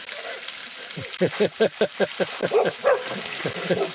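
A dog barking excitedly: a fast run of about a dozen barks starting about a second in, then a few more scattered barks near the end.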